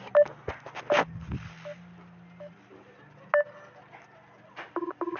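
Smartphone video call cutting out: a few scattered clicks and knocks, one short tone, then near the end four quick beeps of the call-ended signal as the call drops.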